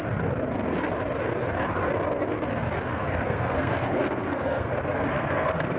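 Panavia Tornado jet's two RB199 turbofans running in afterburner as it turns overhead: a loud, steady jet roar.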